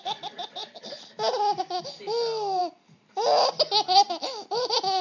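A baby laughing: a quick run of rapid giggles, then longer, squealing laughs that fall in pitch, with a short pause about three seconds in.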